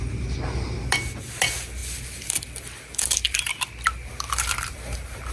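Scattered light clicks and clinks of metal cookware and utensils being handled at a camp stove, two sharp ones about half a second in and a quick cluster about halfway, over a faint low hum.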